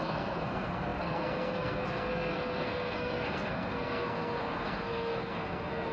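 Twin-engine jet airliner passing low on final approach to land, gear down: a loud, steady jet engine roar with a whine that slowly falls in pitch as it goes by.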